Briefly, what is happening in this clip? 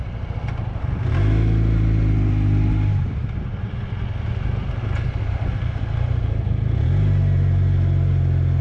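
1978 Honda CB400A Hondamatic's air-cooled parallel-twin engine running on the road, its pitch rising and falling several times as the throttle is opened and closed. It pulls without stutter on the swapped-in set of rebuilt VB24 carburetors.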